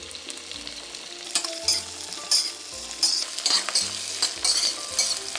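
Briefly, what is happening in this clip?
Onion, potato and sweet pumpkin pieces sizzling as they stir-fry in hot butter and oil in a stainless steel pan. A metal spoon stirs them, with frequent clicks and scrapes against the pan.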